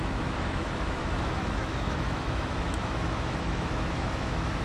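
Ferrari California T's twin-turbo V8 running steadily at low revs as the car creeps forward at walking pace, over a continuous background hum.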